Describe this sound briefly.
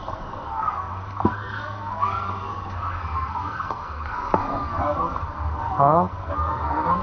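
Indistinct voices of other people, children among them, talking and calling in the background.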